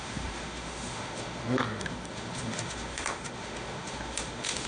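Scattered sharp clicks and knocks from the phone being handled and moved about over a table, the heaviest knock a little under two seconds in, over a steady room background.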